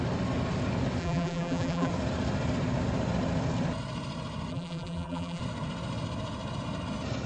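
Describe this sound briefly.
Claas Jaguar 970 self-propelled forage harvester running under load as it chops standing corn for silage: a steady heavy engine rumble with a steady pitched whine on top.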